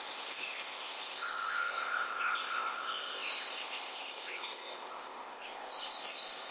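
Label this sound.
bird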